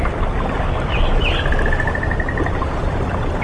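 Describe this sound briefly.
Steady rush of a stream.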